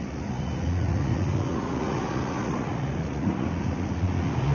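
Steady low rumble and hum of outdoor background noise, of the kind traffic makes.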